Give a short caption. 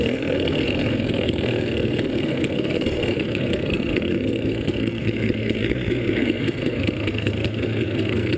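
Dirt bike engine running under load as it is ridden over a rough trail. Its pitch rises and falls again and again as the throttle opens and closes and the gears change.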